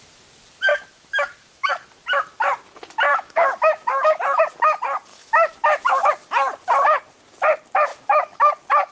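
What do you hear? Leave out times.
Beagles baying while trailing a rabbit's scent.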